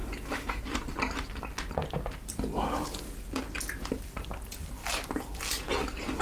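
Close-up chewing of fresh strawberries: wet, juicy bites and mouth clicks, a rapid run of short sharp crackles.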